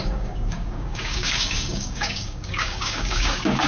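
Clothes being hand-washed in a plastic basin of soapy water: water sloshing and fabric being rubbed and squeezed, in repeated uneven surges.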